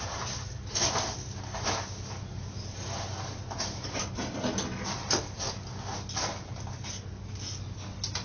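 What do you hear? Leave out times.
Light, irregular clicks, rattles and rustles of cables and engine parts being handled on a stripped dirt-bike frame, over a steady low hum.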